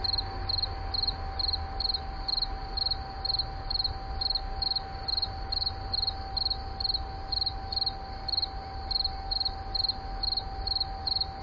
France, Auvergne, Insect, WWTP, Night, Binaural